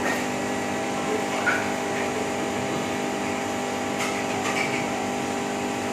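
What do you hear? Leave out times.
Steady low electrical hum, with a few faint soft sounds of hands pressing crumbly sattu filling into a cup of wheat dough.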